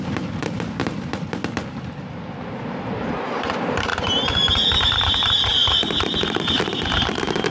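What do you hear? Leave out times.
Aerial fireworks shells bursting, with dense rapid crackling pops in three volleys.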